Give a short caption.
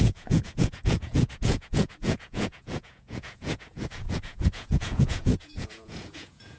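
A cow sniffing hard right at the microphone.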